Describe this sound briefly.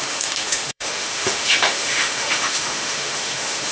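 Steady rain hiss, with scattered sharp clicks and knocks from a small open wood fire as sticks are fed into it.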